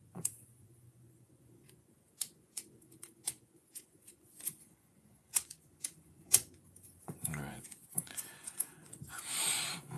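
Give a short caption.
Plastic Technic-style building pieces from a Mov Stone Technique kit clicking and knocking as they are handled and fitted together, in scattered sharp clicks.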